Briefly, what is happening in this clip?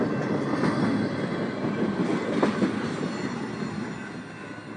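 BNSF intermodal freight train of trailers and containers on flatcars rolling past.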